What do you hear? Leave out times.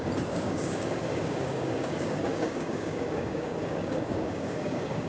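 Freight cars of an intermodal train rolling past close by, some loaded with truck trailers and some empty: a steady, loud rumble of steel wheels on rail, broken by frequent short clicks and clatter as the wheels pass over the rail joints.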